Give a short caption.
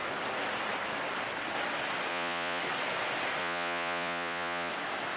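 Model trains running on the layout's track.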